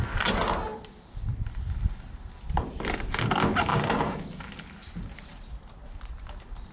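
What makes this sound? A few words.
vinyl wrap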